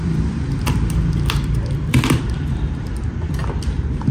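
Irregular small sharp clicks and taps of tools and parts being handled while a smartphone is taken apart for a screen replacement, the loudest a quick double click a little after two seconds in, over a steady low hum.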